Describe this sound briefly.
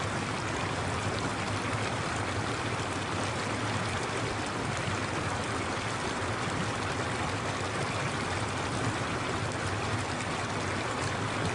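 Steady sound of running stream water, even and unchanging, used as the masking layer of a subliminal audio track.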